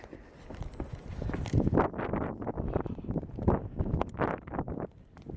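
Wind buffeting the microphone, with quick footsteps on pavement, about two or three a second, from about one and a half seconds in until just before the end.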